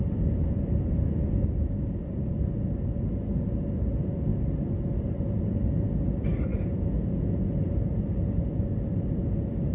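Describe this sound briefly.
Airbus A320neo's Pratt & Whitney PW1100G geared turbofan engines at takeoff power, heard inside the cabin as the plane rolls, lifts off and climbs. A loud, steady rumble runs with a steady hum over it, and there are a few faint clicks.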